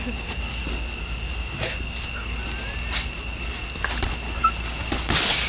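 Crickets chirring steadily at two high pitches, with a low steady hum underneath. A few short knocks are scattered through it, and a brief hissy burst comes about five and a half seconds in.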